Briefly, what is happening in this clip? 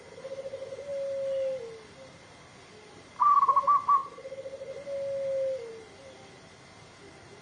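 Zebra dove (perkutut) cooing.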